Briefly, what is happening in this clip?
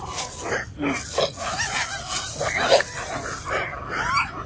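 Long-tailed macaques feeding on cucumbers.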